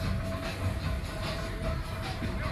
Jinghou St., Wenshan Dist., Taipei City - SoundMap20121128-4